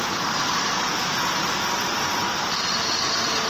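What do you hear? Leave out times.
Gear hobbing machine running, its hob cutting the teeth of a large worm wheel: a steady mechanical noise that swells louder and brighter now and then.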